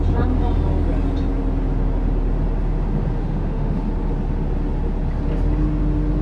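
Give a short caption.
Interior of a Volvo B5LH hybrid double-decker with a Wright Gemini 2 body, on the move.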